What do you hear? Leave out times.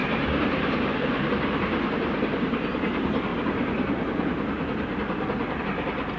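Steam train drawing away, the locomotive's working and the rumble of its coaches slowly fading into the distance.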